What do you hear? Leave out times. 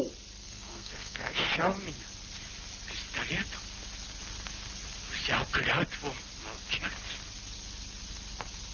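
Steady hiss of an old optical film soundtrack, with a few brief snatches of speech breaking through.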